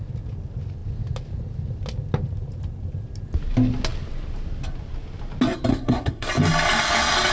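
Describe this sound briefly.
Wood fire burning in a small stainless steel tent stove: a low rumble of the draft with scattered crackles and ticks.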